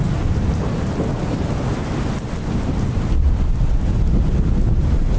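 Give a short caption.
Heavy rain pouring steadily in a thunderstorm, with a deep rumble of thunder underneath.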